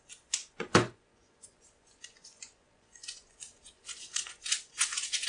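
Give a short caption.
Sticks of modelling clay (plastilina) knocked and set down on a paper-covered tabletop, with scattered crisp clicks and rustles of nitrile gloves and a few sharper knocks.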